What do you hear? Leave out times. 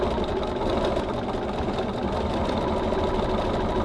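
Electric sewing machine stitching steadily at speed.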